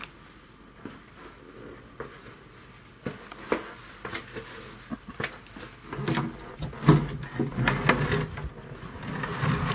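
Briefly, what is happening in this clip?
Irregular clicks and knocks with bouts of rustling, like handling and movement close to the microphone in a small room.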